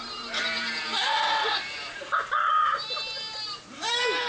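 Goats bleating, played back through computer speakers: about four separate calls, the loudest a little after halfway through.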